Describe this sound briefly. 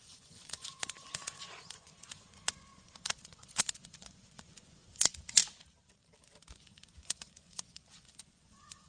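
Dry twigs and kindling cracking and crinkling: a string of irregular sharp snaps, some louder than others, typical of dry wood and tinder being handled for a campfire.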